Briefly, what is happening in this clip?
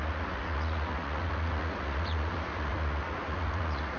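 Diesel-electric locomotive (CFR class 63, Sulzer V12 diesel) running as it rolls slowly up, with a deep, pulsing engine throb under a steady rumble.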